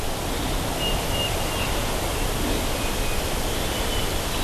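Wind rumbling on the microphone, a steady low noise, with a few faint, thin, high steady tones over it.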